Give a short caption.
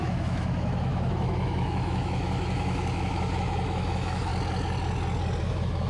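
Ford 6.7-litre Power Stroke V8 turbodiesel of a 2011 F-250 idling steadily.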